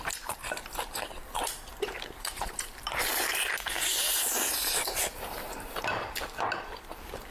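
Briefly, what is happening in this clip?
Close-miked eating sounds: chewing and biting into food, with short clicks of chopsticks against bowls.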